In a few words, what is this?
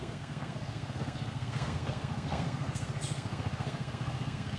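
engine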